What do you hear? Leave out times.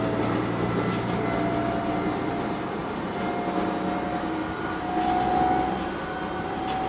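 Transit bus heard from inside the cabin while under way: the Voith automatic transmission's gear whine rises slowly and steadily in pitch as the bus gathers speed, over the rumble of the engine and the road.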